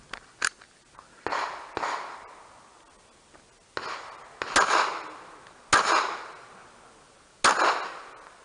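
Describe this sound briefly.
Glock pistol shots fired in rapid pairs and short strings, about twenty sharp cracks in all, each with a brief echoing tail.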